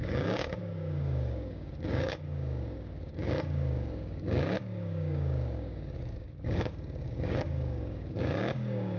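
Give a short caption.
Audi S8 Plus's twin-turbo 4.0-litre V8 running.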